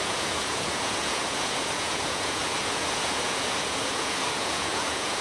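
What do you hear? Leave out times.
Steady, loud rushing of water churning past a moving boat's hull.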